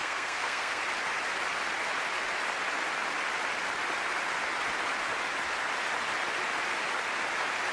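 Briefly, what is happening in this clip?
A large theatre audience applauding steadily, a standing ovation, the clapping dense and even throughout.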